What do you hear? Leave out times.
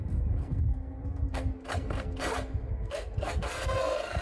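Cordless drill driving a Lenox carbide-tipped 2-1/8 inch hole saw into a stainless steel door cover plate.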